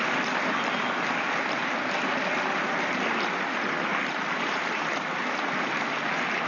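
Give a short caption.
Sustained applause from a large assembly of parliament members: many hands clapping steadily at an even level, greeting the announced vote result.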